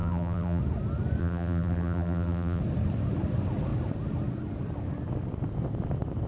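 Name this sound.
police siren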